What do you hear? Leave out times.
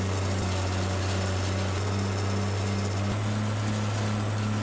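Old tractor engine running steadily under load, pulling a manure spreader as it throws out manure.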